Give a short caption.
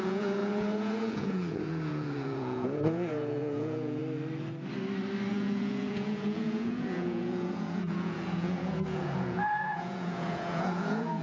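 Small four-cylinder race car engines revving hard, the pitch rising and falling through gear changes as cars brake and accelerate through corners.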